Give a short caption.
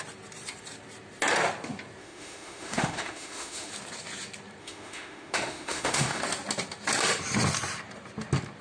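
Plastic housing of an HP LaserJet 1213 printer being taken apart by hand: irregular sharp clicks, snaps and knocks as covers and panels are lifted and handled.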